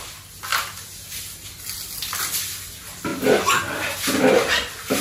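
Pigs grunting in their pen: a few faint sounds at first, then from a little past halfway a run of loud, short grunts about once a second.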